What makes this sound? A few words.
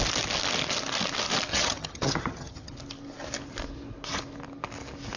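foil wrapper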